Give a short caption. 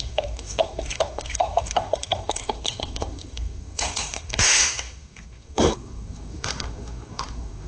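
Scattered sharp plastic clicks and knocks as a small handheld misting fan is handled, opened and its water tank filled from a dropper bottle.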